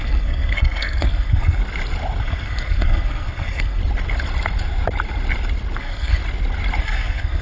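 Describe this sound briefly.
Blue whale blowing close by.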